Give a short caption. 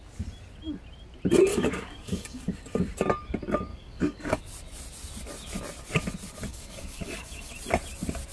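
A soot-blackened metal pot being scoured by hand with wood ash.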